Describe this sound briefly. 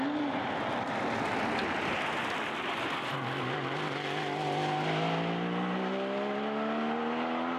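2016 Porsche Cayman GT4's 3.8-litre flat-six running hard under acceleration.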